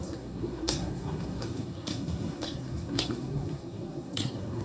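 Chewing of puri (luchi) with chicken curry eaten by hand: wet mouth sounds with about five sharper clicks and smacks at irregular moments.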